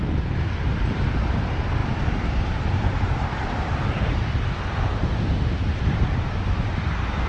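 Wind buffeting the microphone in a steady, uneven low rumble, over the wash of breaking surf.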